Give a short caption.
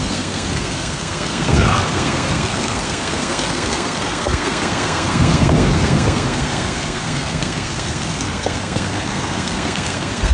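Steady heavy rain.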